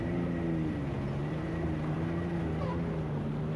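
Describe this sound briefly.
Can-Am Maverick X3 X RS side-by-side's turbocharged three-cylinder engine running steadily, its pitch wavering slightly, over the constant rush of a flooded river.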